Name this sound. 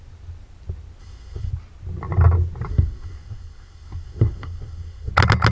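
paintball marker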